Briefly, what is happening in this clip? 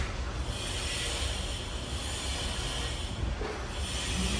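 Automatic sliding door with a slim aluminium-framed glass leaf running along its overhead track.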